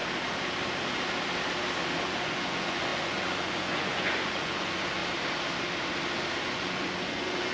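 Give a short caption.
Steady city construction-site and street noise: traffic running past with a constant low machine hum under it.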